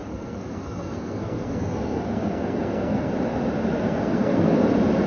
Tram 51 (old model), 3 & 4 (new models) at the station, voice announcements.
Tech Note : Olympus LS5 internal microphones.
Saint-Gilles, Belgium